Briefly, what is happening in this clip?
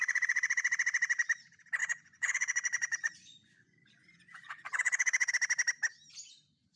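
White-crested laughingthrush giving loud rapid rattling calls in five long bursts.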